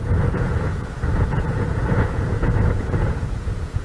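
Steady low rumble of wind and sea surf.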